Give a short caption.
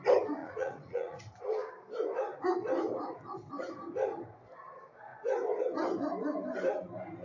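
Dogs barking almost without pause in a shelter kennel, with many sharp close clicks and crunches as a dog eats dry kibble from a metal tray.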